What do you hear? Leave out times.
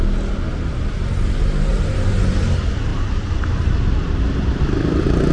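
Street traffic.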